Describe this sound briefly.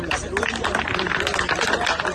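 Hand tools digging into stony ground, making rapid, irregular clinks and knocks of metal on rock and gravel, with voices talking in the background.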